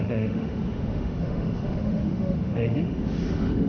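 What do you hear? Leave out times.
Water rushing and churning around a round raft on a river rapids ride, with steady wind buffeting on a body-mounted action camera. Riders' voices come through.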